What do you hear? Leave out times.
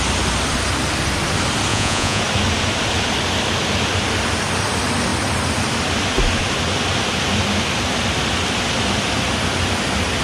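Water spilling over a low concrete weir into a river pool: a steady, even rushing noise.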